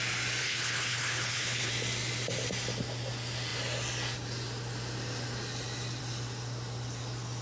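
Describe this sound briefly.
Water from a garden hose spraying hard onto an orchid's leaves and pseudobulbs, a steady hissing splash, to wash scale insects off the plant without insecticide.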